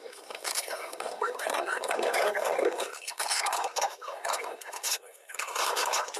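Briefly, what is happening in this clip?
Steel scaffold tubes and couplers clinking and knocking against one another, a rapid, irregular run of short metallic clicks and clanks as tubes are handled and fixed into the frame.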